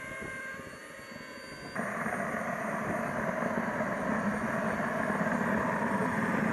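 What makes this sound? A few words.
model jet turbine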